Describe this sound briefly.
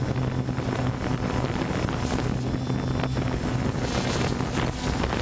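Multirotor drone's motors and propellers humming steadily, picked up by its onboard camera, with wind buffeting the microphone.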